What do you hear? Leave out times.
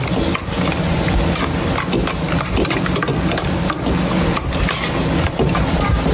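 Metal spoon stirring in a stainless steel pot of beans and sliced hot dogs, with repeated clinks and scrapes against the pot over a steady low hum.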